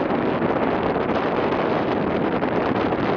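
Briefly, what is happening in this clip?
Steady wind buffeting the microphone: a loud, even rushing noise with no other sound standing out.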